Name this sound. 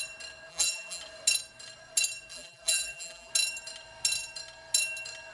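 crossing bell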